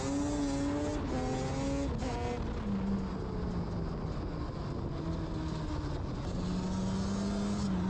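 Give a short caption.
Yamaha Banshee 350's twin-cylinder two-stroke engine under way, heard from on board the quad.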